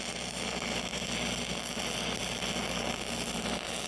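Stick-welding arc crackling and hissing steadily as a 5/32-inch 7010 pipeliner rod lays the hot pass on a threadolet, with an engine running steadily underneath.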